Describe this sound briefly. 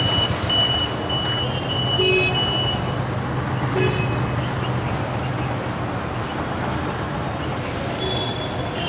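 Traffic noise from vehicles waiting in a queue.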